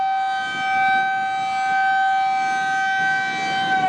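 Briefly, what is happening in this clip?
Federal Signal 2001-SRN electromechanical rotating tornado siren sounding a steady single tone for its monthly test, swelling and fading as the rotating horn sweeps around.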